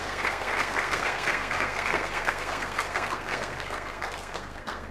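Large audience applauding, the clapping easing off slightly toward the end.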